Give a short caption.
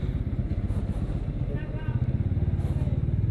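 Motorcycle engine running as the bike is ridden slowly, the sound holding steady.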